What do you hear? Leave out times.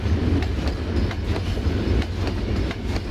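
Freight wagons of a long goods train rolling past close by: a steady low rumble with steel wheels clattering over the rail joints.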